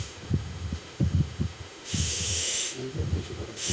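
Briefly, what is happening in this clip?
Hobby servo motors in a 3D-printed prosthetic hand whirring in three short bursts as the fingers move in response to the wearer's forearm muscle signals, with soft low knocks in between.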